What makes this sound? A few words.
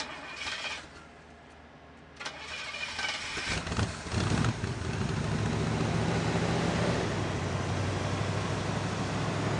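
car engine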